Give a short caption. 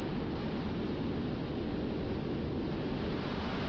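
Wind rushing over the microphone of a small Honda motorcycle riding at road speed, with its engine running underneath.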